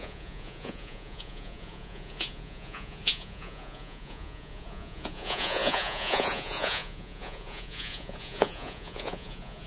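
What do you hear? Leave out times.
Cardboard shipping box being opened with a utility knife.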